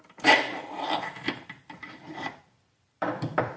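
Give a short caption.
Hand tools knocking, clinking and scraping on a T5 manual transmission's case and gear parts during teardown, in irregular bursts with short pauses between.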